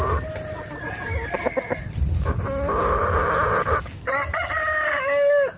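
Roosters crowing with chickens calling, at normal loudness. Two long crows come in the middle, the second ending in a falling note.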